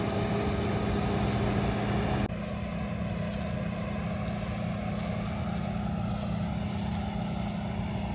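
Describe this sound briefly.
Large diesel farm machine running steadily under harvest work, with a steady whine over the engine noise.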